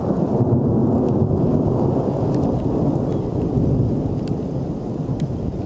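A long rolling rumble of thunder from a supercell thunderstorm, slowly fading, with rain and a few scattered raindrop ticks.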